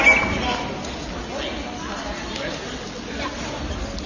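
Hall ambience in a large sports hall: faint, indistinct spectator chatter with a few soft knocks.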